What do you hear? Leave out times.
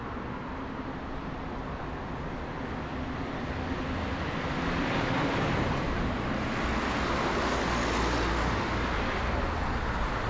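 City street traffic: a steady low rumble of engines and tyres.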